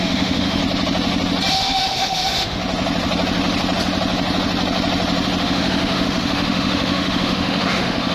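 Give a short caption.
Homemade engine-driven circular sawmill running steadily, its blade cutting lengthwise through a mahogany beam.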